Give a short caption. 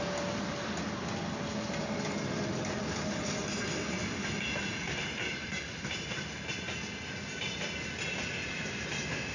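Freight train of open-top gondola wagons rolling past at close range behind a 3ES5K "Ermak" electric locomotive. The wheels clatter over the rail joints in a rapid, uneven rhythm.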